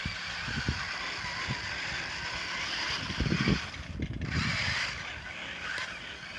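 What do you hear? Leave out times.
Toy remote-control monster truck's electric motor and gearbox whirring steadily as it drives.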